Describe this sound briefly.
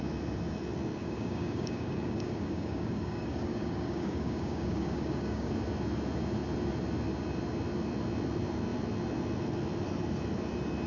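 Airbus A320 cabin noise in flight, heard at a window seat beside the wing: a loud, steady deep rush of jet engine and airflow noise with a faint steady hum, unchanging throughout.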